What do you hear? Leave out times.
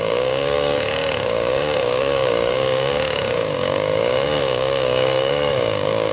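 Two-stroke chainsaw running under load in a chainsaw mill, ripping a large log lengthwise. Its engine note wavers steadily as the chain bites.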